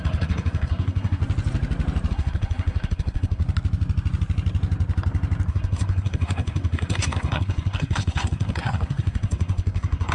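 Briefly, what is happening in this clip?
ATV engine running steadily as the quad is ridden.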